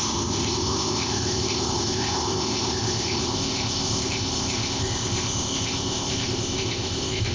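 Milking machine's small petrol engine and vacuum pump running steadily, with a faint rhythmic click about twice a second from the pulsator.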